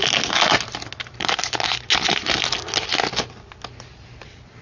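Crinkling and tearing of a Topps baseball card pack's wrapper as it is ripped open by hand, a dense run of crackles that stops about three and a half seconds in.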